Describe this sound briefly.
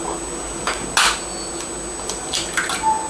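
Eggs being cracked open over a pot: a few separate sharp taps and cracks of shell.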